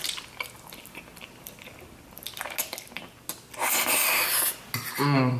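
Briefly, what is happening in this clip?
Metal fork clinking and scraping against a plate of creamy fettuccine Alfredo.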